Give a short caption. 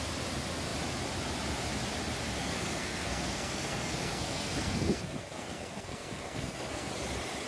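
Waterfall's steady rush of falling water.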